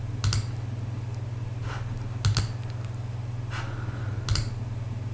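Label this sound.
computer mouse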